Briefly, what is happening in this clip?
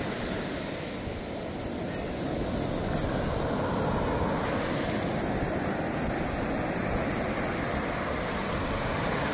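Sea surf breaking and washing up a sand and shell beach, a continuous wash that swells and eases as the waves come in, with a low rumble of wind on the microphone.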